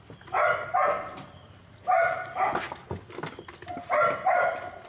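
German Shepherd puppy barking in short, high yaps, about six of them, some in quick pairs.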